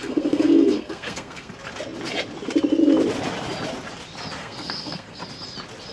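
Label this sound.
pigeon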